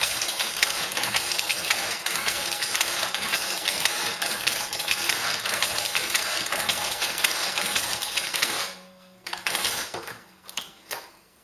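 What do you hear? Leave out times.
Tippmann Boss hand-operated leather stitcher sewing a stitch line through a leather holster, a steady run of rapid mechanical clicks and knocks.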